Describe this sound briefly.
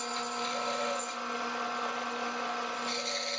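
Bandsaw running with a steady motor hum.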